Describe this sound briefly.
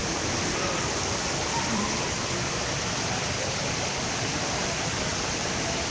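Rain pouring down in a steady, even hiss, with a few small clicks.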